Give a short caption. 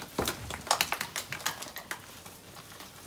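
Crocodiles crunching snail shells: scattered sharp cracks and clicks.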